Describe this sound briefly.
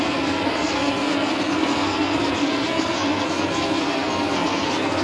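KLTM60 fog cannon running steadily on a trial run: its fan blowing water mist makes a continuous loud airy noise with a steady hum underneath.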